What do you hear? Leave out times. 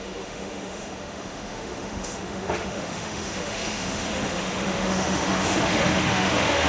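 Pacer diesel railbus passing close by on the adjacent track.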